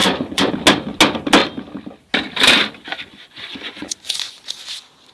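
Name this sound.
power drill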